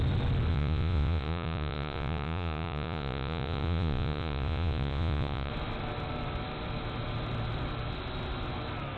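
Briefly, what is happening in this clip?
X183 quadcopter's electric motors and propellers buzzing steadily in flight, heard close up from its on-board camera, the pitch wavering up and down as the throttle changes.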